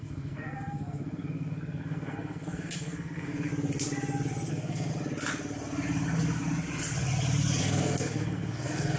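A small engine running steadily, growing louder in the second half, with a few faint clicks.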